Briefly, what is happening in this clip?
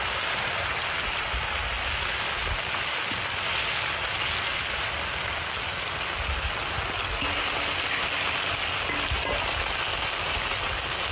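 Chilli-masala-coated fish slices frying in hot oil in a wide pan, a steady loud sizzle.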